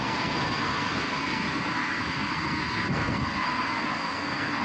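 Steady wind buffeting the microphone outdoors, with a low rumble and a faint, steady thin whine underneath, and one brief bump a little after three seconds.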